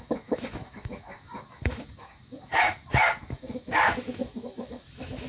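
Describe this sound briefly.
Broody hen clucking in a run of short, soft clucks.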